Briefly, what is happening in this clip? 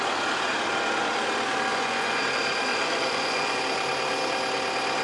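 Diesel engine of an AgXeed AgBot T2 autonomous tracked tractor running steadily at an even speed.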